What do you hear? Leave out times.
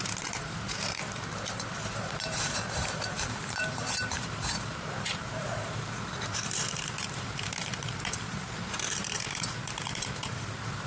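White chalk sticks scraped and broken against a serrated metal blade: faint, irregular crunches and scraping clicks with crumbs falling, over a steady low hum.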